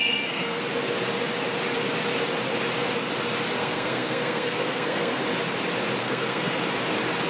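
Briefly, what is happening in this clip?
Steady machinery noise of a corrugated-box handling line with roller conveyors, over a constant hum.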